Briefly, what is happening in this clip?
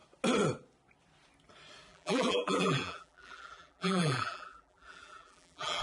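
A man groaning and gasping in pain from the burn of an extremely hot chili chip: a series of short, strained groans that fall in pitch, with hard breaths between them.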